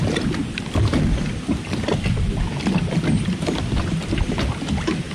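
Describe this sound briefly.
Water lapping and slapping against the hull of a small fishing boat, an uneven low wash broken by many small splashes and knocks.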